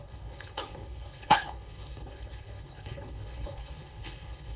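Thick besan batter being mixed by hand in a steel bowl: wet squishing with irregular clicks and clinks against the metal, one louder clink about one and a half seconds in.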